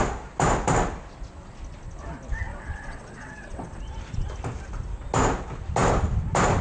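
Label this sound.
hammering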